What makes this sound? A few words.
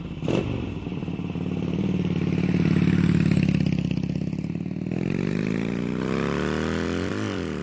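motorcycle engine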